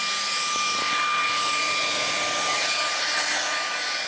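Handheld hair dryer running steadily: a rushing hiss of blown air with a steady high whine from its motor and fan.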